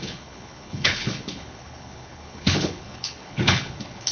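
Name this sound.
cat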